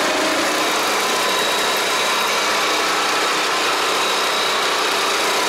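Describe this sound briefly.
Small engine of a riding crop sprayer running steadily and loud close by, with a steady high whine over it.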